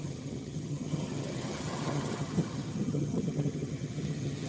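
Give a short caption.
Sea waves breaking and washing up a sandy beach.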